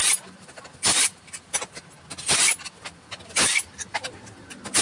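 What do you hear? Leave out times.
Sharp metal clicks and clinks at irregular intervals as a hand tool works the bolts of a Honda Beat scooter's CVT cover.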